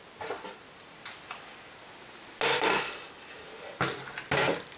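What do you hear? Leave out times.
Parts of a Viper Tech gas blowback M4 airsoft replica being handled and fitted together by hand: irregular clicks, knocks and short scrapes of the receiver, barrel and handguard.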